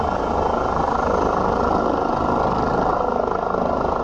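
Bell 429 helicopter's twin turboshaft engines and main rotor running loud and steady at lift-off power as it rises off the ramp.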